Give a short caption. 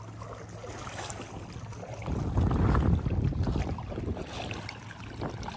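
Paddle strokes dipping and splashing in lake water beside a stand-up paddle board.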